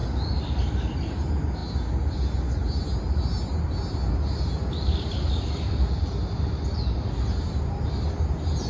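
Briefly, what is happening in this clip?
Minmin cicadas (Hyalessa maculaticollis) singing in repeated pulsing phrases over and over. A higher steady insect buzz comes and goes, over a low steady rumble.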